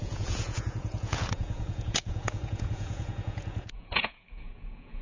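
An engine idling with a fast, even low pulse, and one sharp click about one and a half seconds in. The engine sound stops abruptly about three and a half seconds in, giving way to a quieter, duller background with a short rustling burst and a couple of faint clicks.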